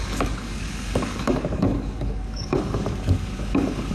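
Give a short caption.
Bottles being handled and set down on a wooden board, knocking against the wood and each other in about a dozen sharp, irregular taps.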